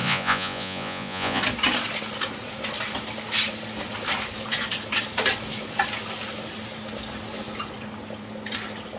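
Clinks and knocks of pots, dishes and utensils being handled, many sharp clicks, over a steady hiss; the hiss and the clinking thin out about seven and a half seconds in.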